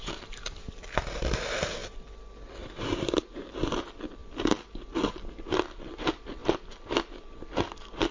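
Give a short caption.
Mouthful of crunchy foam ice coated in matcha powder being chewed, a fast, uneven run of sharp cracks and crunches.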